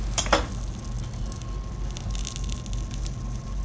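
Hot oil crackling faintly in a pan over a steady low hum, with two quick clicks about half a second in.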